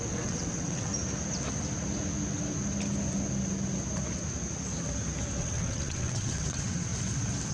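Steady outdoor background noise: a low rumble with a continuous high, thin whine above it and a few faint ticks.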